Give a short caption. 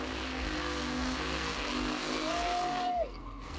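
A car doing a burnout: the engine is held at high revs while the spinning rear tyres screech with a loud, dense hiss.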